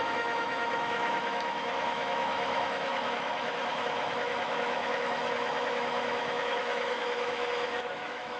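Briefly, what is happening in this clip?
Electric meat grinder's motor running steadily, driving its auger to force soft red jelly-like food out through the grinding plate.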